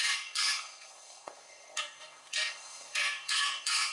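Hammer striking a socket held against a freeze plug, driving the plug into an engine block: sharp metallic clinks, each ringing briefly. Two strikes come first, then a pause of over a second, then about five more at roughly half-second intervals, tapping the bottom edge in so the plug seats evenly.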